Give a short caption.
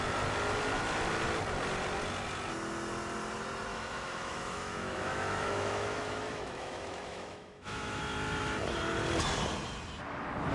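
Porsche Cayenne Turbo GT's four-litre twin-turbo V8 pulling hard under acceleration, its pitch climbing steadily.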